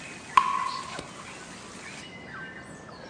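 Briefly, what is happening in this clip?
Bird calls.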